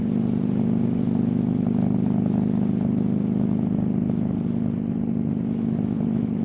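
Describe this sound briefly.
Motorcycle engine running at a steady cruising speed, with wind and road noise.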